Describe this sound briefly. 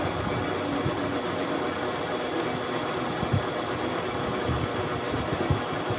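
Metal lathe running steadily while a boring bar cuts inside a steel tube, a continuous machine noise with a few faint steady tones.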